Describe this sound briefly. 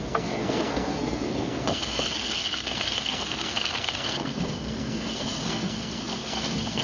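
Gas-engine insulation removal vacuum at work: a steady rush of air with a crackling rustle as loose fibreglass insulation is sucked up the hose.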